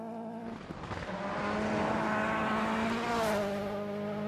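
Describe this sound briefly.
Toyota Yaris AP4 rally car's engine held at high revs at speed on a gravel stage.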